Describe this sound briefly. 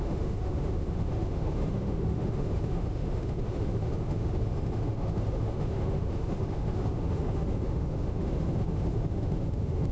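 Steady low rumble of a moving car, engine and tyre noise heard from inside the cabin, with no changes or sudden sounds.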